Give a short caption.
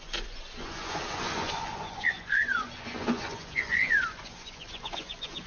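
Wild birds calling.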